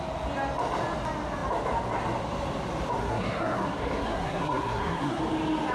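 An Ueno-Tokyo Line electric commuter train pulls into the platform and rolls past. Sharp clacks from the wheels over the rails come at irregular intervals, over a continuous rumble, with a steady hum in the second half.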